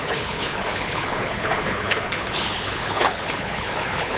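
Automated LG stator bolt-insertion machine running: a steady factory hum with scattered clicks and knocks from its pneumatic grippers and a short hiss; the loudest knock comes a little over two and a half seconds in.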